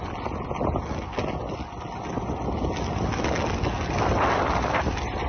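Wind buffeting the microphone of a phone carried on a fast-moving bicycle, with rumble from the ride over the road.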